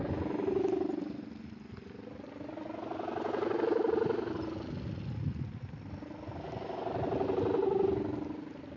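Hummer on a giant pegon kite droning in the wind, its pitched hum swelling and fading in waves about every four seconds as the kite swings. Wind rumbles on the microphone underneath.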